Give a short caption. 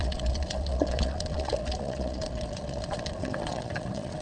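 Underwater sound picked up by a submerged camera.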